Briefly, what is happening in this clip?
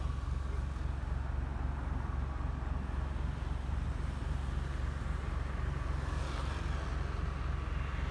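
Jet airliner, an Airbus A320 with CFM56 engines, giving a steady, distant low rumble as it flies over, mixed with street traffic.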